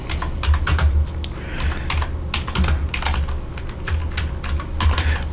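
Typing on a computer keyboard: an irregular run of quiet key clicks over a faint low hum.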